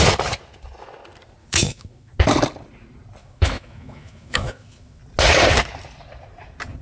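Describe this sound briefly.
Shotgun shots.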